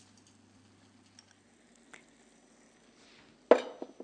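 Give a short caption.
Rice tipped from a mesh strainer into a stainless steel pot, with faint rustling and light ticks.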